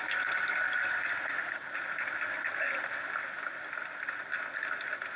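Indistinct murmur of a large standing crowd in a factory hall, with scattered small clicks, fading a little toward the end.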